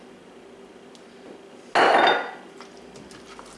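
Kitchenware clatter: a glass mixing bowl knocks loudly once, about one and a half seconds in, with a short ringing tail. A few faint clicks and scrapes follow as a spatula goes into the stainless saucepan.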